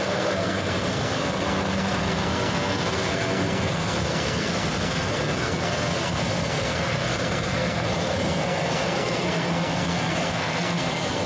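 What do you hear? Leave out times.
Airbus A400M's four TP400-D6 turboprop engines running at low power as it taxis off the runway after landing: a steady drone with a constant low propeller hum.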